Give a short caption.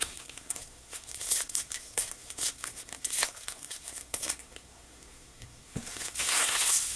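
Foil wrappers of 2021 Panini Prism Quick Pitch baseball card packs crinkling as the packs are handled and torn open, in quick irregular crackles.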